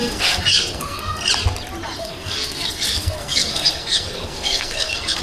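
Small animals chirping: quick runs of short, high-pitched chirps that fall in pitch, many times over, with a few sharp clicks among them.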